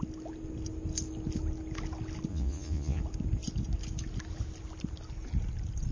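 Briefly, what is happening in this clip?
Water lapping and splashing against a plastic fishing kayak's hull, with redfish thrashing at the surface alongside in small sharp splashes. Wind rumbles on the microphone underneath.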